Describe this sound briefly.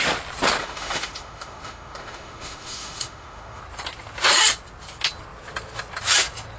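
Folding camp table being set up: the metal frame gives scattered clicks and knocks as its legs are opened. Later comes a quick run of rattling clicks from the wooden slat top.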